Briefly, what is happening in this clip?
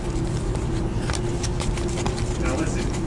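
Stack of Panini NBA Hoops basketball cards being sorted and flipped through by hand: light scattered clicks and snaps of card stock as cards slide off the pile, a few sharper ones now and then, over a steady low hum.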